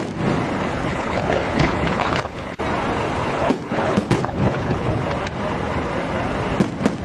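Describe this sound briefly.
Fireworks display: aerial shells bursting in many irregular sharp bangs, a dozen or more, over a steady background noise.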